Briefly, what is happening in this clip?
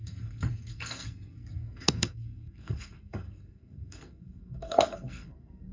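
Kitchen tap running into a stainless-steel sink while a sponge is rinsed under it.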